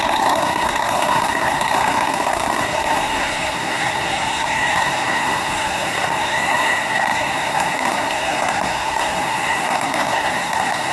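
Electric hand mixer running steadily with a motor whine, its twin wire beaters whipping raw eggs in a glass bowl, with scattered sharp clicks throughout.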